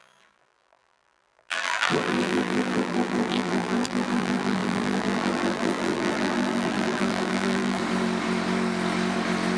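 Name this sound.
motorcycle engine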